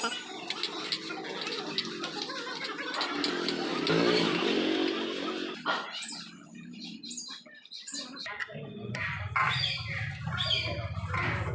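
Metal clinks of a ring spanner on a motorcycle's rear axle and chain-adjuster bolts. Behind them a motor vehicle engine runs steadily from about eight and a half seconds in, with bird chirps.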